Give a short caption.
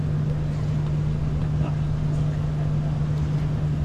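Open-air broadcast ambience with a steady low hum and no clear nearby events.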